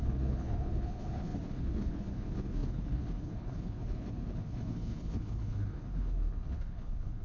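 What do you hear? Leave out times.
Car driving on a wet road: a steady low rumble of engine and tyres.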